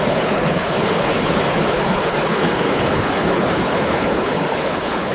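Steady rushing of river water, an even noise without distinct tones, cutting in abruptly just after the start.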